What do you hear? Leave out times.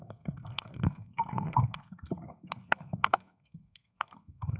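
Water gurgling and sloshing, heard muffled from underwater, with scattered faint clicks.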